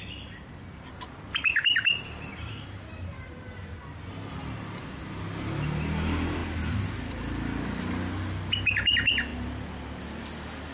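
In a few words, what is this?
bulbul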